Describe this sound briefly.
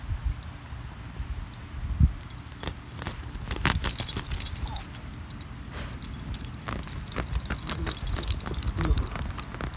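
Metal tags on a small dog's collar jingling in scattered bursts as it moves about, mixed with knocks and rustling from close handling.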